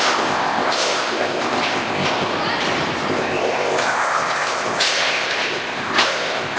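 Skateboards on concrete: wheels rolling, with a run of thuds and clacks from boards hitting the ground, at irregular spacing about once a second.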